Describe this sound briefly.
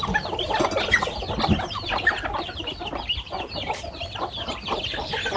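A flock of chickens clucking, with chicks cheeping among them.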